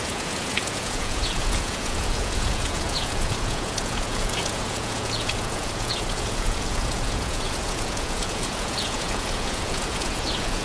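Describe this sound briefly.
Steady rain falling: a dense, even hiss with separate drops ticking through it here and there.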